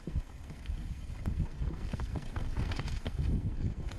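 Mountain bike riding fast down a rocky dirt singletrack: tyres rolling and bumping over rocks and roots, with the bike rattling at each hit and wind rumbling on the microphone.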